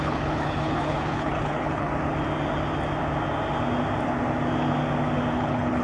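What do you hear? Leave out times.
Parked fire engines' diesel engines idling with a steady hum.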